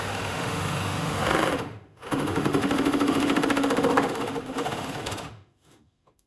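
Ridgid reciprocating saw with a metal-cutting blade sawing through a plastic fan held in a vise. It cuts for about two seconds, stops briefly, runs again for about three seconds, then stops.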